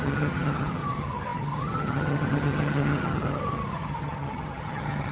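Tracked telehandler's engine revving up twice and easing back to idle, with a whine that rises and falls in pitch along with the revs and a heavy low rumble that swells during the revs.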